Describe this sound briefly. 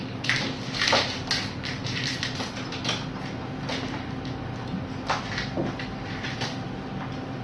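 A kitten playing on a wooden table, making irregular rustling, crinkling and scratching sounds as it paws and rolls on a sheet of paper, with a few light knocks. A faint steady hum runs underneath.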